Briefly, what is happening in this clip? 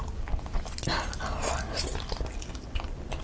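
Close-miked eating by hand: wet chewing and lip smacks as she works through mouthfuls of khichdi (rice and lentils), with many short clicks.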